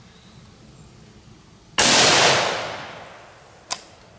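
A scoped bolt-action .30-06 rifle fires a single handloaded round: one sharp shot about two seconds in, its echo dying away over a second and a half. Near the end the bolt is worked with a couple of short metallic clicks.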